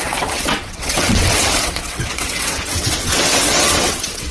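Clear plastic wrapping crinkling and rustling as a pan is pulled out of its bag, with a short knock near the start.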